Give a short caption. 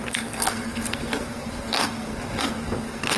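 A person chewing and eating a mouthful of cabbage roll, with short, sharp mouth clicks and smacks at irregular intervals over a faint steady hum.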